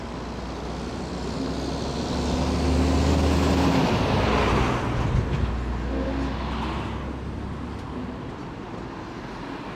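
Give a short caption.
Freight train of loaded stone hopper wagons rolling past on the rails below, a steady rumble.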